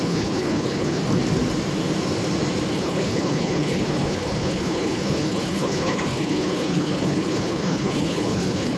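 Steady road noise inside a moving car on a rain-soaked road: engine and tyres on wet asphalt. A short faint horn toot about six seconds in.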